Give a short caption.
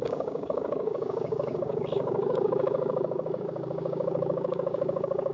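Kite hummer bow (sendaren) on a large flying kite, droning steadily with a dense wavering hum.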